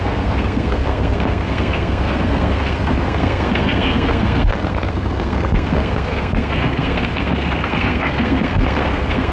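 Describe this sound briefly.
Hoofbeats of a group of horses galloping over dry ground: irregular thuds and knocks over a steady hiss and low hum.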